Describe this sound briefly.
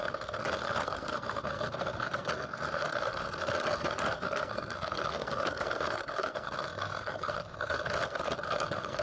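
Motorcycle engine running steadily under way, with frequent short rattles and knocks mixed in.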